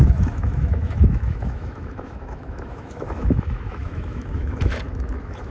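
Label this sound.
wind noise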